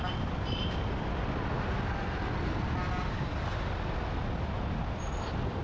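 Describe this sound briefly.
Steady street traffic noise and rushing air on an action camera's microphone, heard from a moving fixed-gear bicycle.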